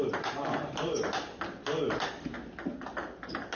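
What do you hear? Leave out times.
Table tennis multiball drill: a rapid, continuous run of ball clicks off the paddles and the table as balls are fed one after another and driven back with forehand drives.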